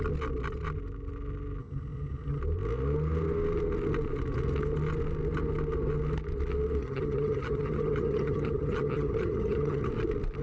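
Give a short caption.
Snowmobile engine running on the move, its pitch drifting up and down with the throttle.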